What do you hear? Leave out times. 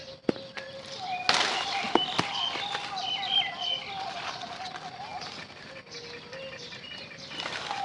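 Small birds chirping and twittering.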